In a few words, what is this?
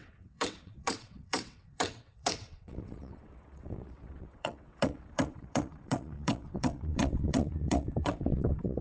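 hammer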